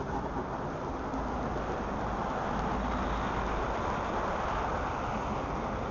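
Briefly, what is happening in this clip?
Suburban electric multiple unit running past along the platform.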